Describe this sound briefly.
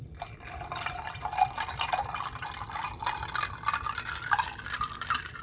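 Juice poured from a glass bottle into a glass over ice cubes: a splashing pour whose pitch rises as the glass fills.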